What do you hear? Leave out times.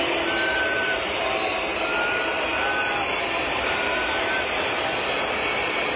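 Large arena crowd making a steady, dense roar at an even level.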